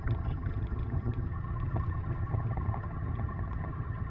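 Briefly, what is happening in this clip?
Grumman AA-5B Tiger's four-cylinder Lycoming O-360 engine idling with a steady low drone through the landing rollout and taxi.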